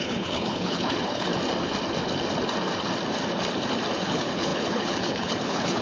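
Steady rushing noise of water pouring from the running 3-inch solar tubewell, with faint steady high tones over it.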